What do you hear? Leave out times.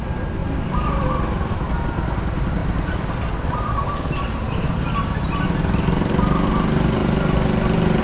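Outdoor forest ambience.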